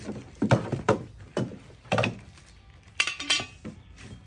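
Parts of a portable youth basketball hoop kit being taken out of the box and handled: a series of about six sharp knocks and clinks, with two ringing clinks about three seconds in.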